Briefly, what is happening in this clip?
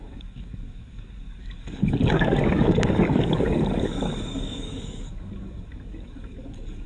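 A scuba diver's breathing through a regulator underwater.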